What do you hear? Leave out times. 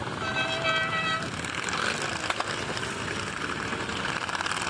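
A column of motorcycles rides past with engines running. Horns honk.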